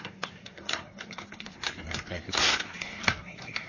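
Plastic frozen-fruit packaging being handled: crinkling with a run of small sharp clicks, a louder click at the very start, and a short rustle a little past halfway. A steady low hum runs underneath.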